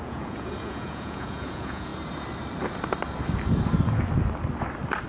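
Outdoor ambience with wind buffeting the microphone, rising to a gusty low rumble through the middle, and one sharp click near the end.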